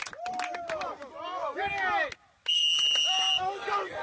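Players shouting and yelling encouragement. After a short hush about two-thirds of the way in comes one high, steady whistle blast lasting about a second, and then the shouting resumes.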